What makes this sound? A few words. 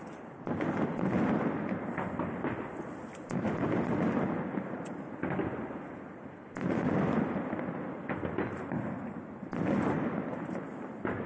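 fireworks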